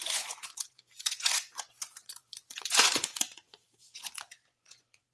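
Foil wrapper of a trading-card pack being torn open and crinkled, in a run of crackling tears loudest about three seconds in, dying away shortly before the end.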